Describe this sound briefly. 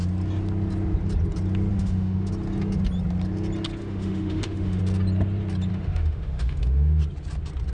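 Jeep engine running under load, heard from inside the cabin.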